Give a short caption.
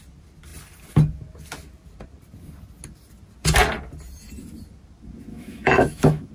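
Metal parts of a Record No 50 combination plane knocking and clinking as it is handled and taken apart on a wooden bench: a few sharp knocks.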